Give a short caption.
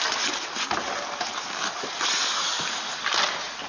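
Outdoor ice hockey in play: skate blades scraping and hissing on the ice, with many sharp clacks and knocks of sticks and puck, and players' voices calling out.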